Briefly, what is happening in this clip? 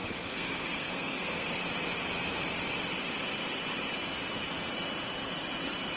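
High-pressure washer jet spraying water onto metal-mesh air-handling-unit filters, a continuous steady hiss with a faint high steady tone beneath it, washing the dust out of the filter mesh.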